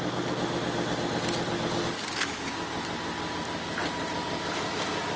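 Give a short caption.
Narrow-gauge diesel locomotive's engine working hard as it hauls the train.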